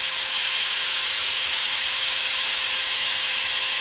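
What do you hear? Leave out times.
Power drill running steadily, spinning a white slug while sandpaper is held against it, a steady whine under a sanding hiss.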